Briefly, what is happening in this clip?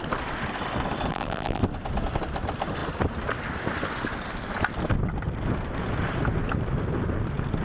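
Wind buffeting the microphone on a sailing yacht's deck, with sail canvas and rigging flapping and knocking irregularly throughout.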